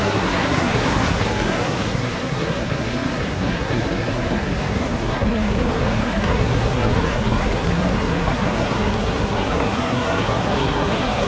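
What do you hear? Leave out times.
Rough Mediterranean surf breaking along the shore and against a concrete sea wall: a continuous rush of breaking water that swells now and then as bigger waves come in. Wind buffets the microphone with a low rumble underneath.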